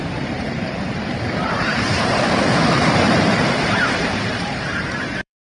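Small sea waves breaking and washing up a sandy beach, a steady rush of surf that swells louder about one and a half seconds in as a wave surges up the sand, then cuts off abruptly near the end.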